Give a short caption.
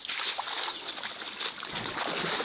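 Footsteps in sandals squelching through wet mud and splashing in shallow water, irregular and uneven.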